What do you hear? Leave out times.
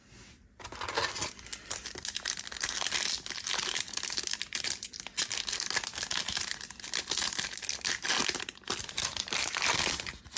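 A Panini Contenders trading card pack being torn open and its wrapper crinkled.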